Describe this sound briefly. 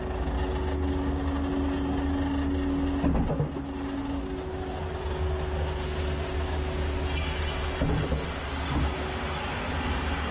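Hopper of a 40-metre Alliance truck-mounted concrete pump churning as wet concrete pours in from the mixer chute and the agitator turns, over the steady drone of the engine and hydraulics.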